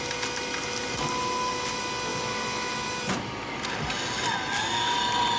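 Office bean-to-cup coffee machine dispensing an americano into a paper cup: steady machine running with a hiss from the brew. The hiss stops with a click about three seconds in, leaving a lower hum and the trickle of the last coffee.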